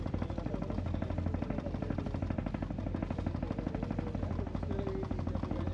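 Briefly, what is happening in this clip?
Boat engine running steadily under way, a continuous low throb.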